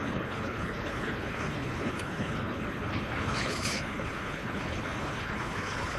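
Steady road and engine noise inside a moving Toyota car's cabin, with a short hiss about three and a half seconds in and a low steady hum joining near the end.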